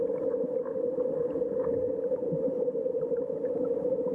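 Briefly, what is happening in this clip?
Muffled, steady rush of river current recorded underwater among the stones of a clear, flowing stream.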